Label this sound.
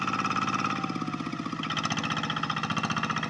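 hand tractor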